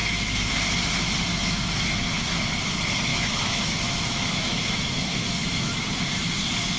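F-16 fighter's jet engine running at taxi power, a steady high whine over a low rumble.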